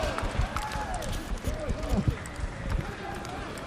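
Field and stadium ambience at a rugby league match: scattered distant voices calling and shouting, several short rising-and-falling calls in the first couple of seconds, over a steady outdoor background.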